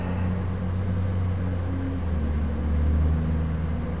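A steady low rumble with faint, shifting hum tones, a little louder about three seconds in.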